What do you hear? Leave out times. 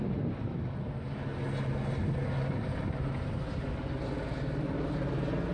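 Helicopter flying overhead, its rotor and turbine running as a steady, loud drone whose pitch shifts slowly as it passes.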